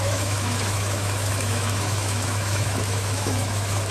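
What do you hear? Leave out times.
Ginger-garlic paste and spices sizzling steadily in hot oil in a kadai, an even frying hiss as the masala is browned. A steady low hum runs underneath.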